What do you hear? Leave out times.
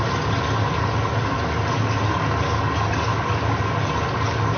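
Steady water noise over a steady hum.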